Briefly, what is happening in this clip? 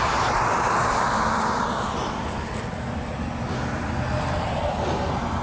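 Road traffic going by.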